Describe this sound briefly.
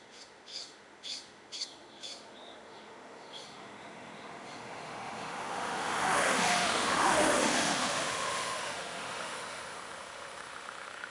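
Cars passing on a road.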